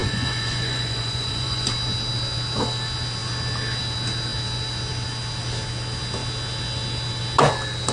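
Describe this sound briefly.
Malectrics Arduino spot welder firing weld pulses through handheld probes into nickel strip on cylindrical battery cells.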